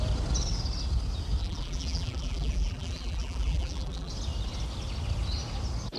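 Many small birds chirping: a dense run of short, quick, falling chirps, over a low rumble that cuts off suddenly near the end.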